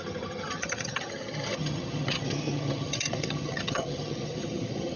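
Irregular metallic clinks and clicks of a ratchet and hand tools against engine-bay parts, about seven in all, with a low steady hum coming in about one and a half seconds in.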